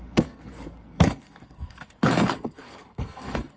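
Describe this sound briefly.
A cardboard box being stomped flat under hiking boots.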